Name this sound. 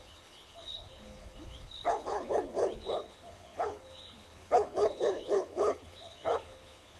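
dog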